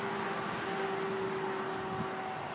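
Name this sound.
engine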